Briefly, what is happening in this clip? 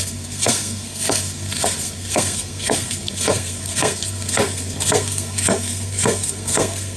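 Kitchen knife chopping on a plastic cutting board.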